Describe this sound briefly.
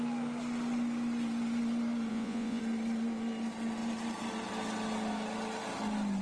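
Ford Super Duty pickup's engine held at high revs as it plows through a deep mud hole, with a steady wash of mud and water spray.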